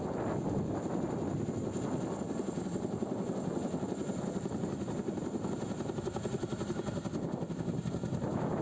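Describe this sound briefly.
Boeing Vertol 234 Chinook tandem-rotor helicopter hovering overhead, its rotors beating steadily and loudly.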